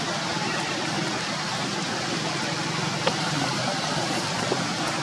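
Steady background hiss, with a couple of faint ticks about three and five seconds in.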